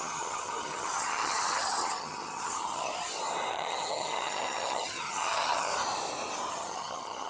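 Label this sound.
vacuum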